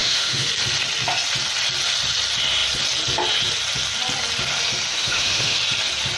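Hilsa steaks sizzling as they shallow-fry in mustard oil in a non-stick wok, a steady hiss. A wooden spatula moving the fish around the pan gives a few brief knocks and scrapes.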